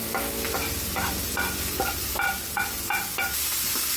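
A wooden spoon taps and scrapes diced carrot and cabbage off a ceramic plate into a frying pan: a run of sharp taps that ring briefly. About three and a half seconds in, a steady sizzle rises as the vegetables fry and are stirred in the hot pan.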